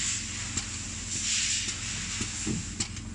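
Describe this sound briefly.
Steady hum of an automated assembly machine with a constant high whine, broken by irregular short hissing bursts and a few light clicks.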